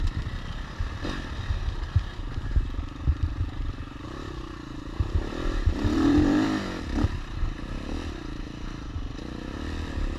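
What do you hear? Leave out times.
Dirt bike engine under way, revving up and down as the rider works the throttle and gears, heard close from the rider's camera, with rattles and knocks from the bike over the rough track.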